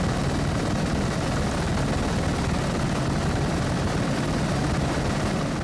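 Helicopter engine and rotor noise as heard from aboard, a steady low drone with a fast flutter.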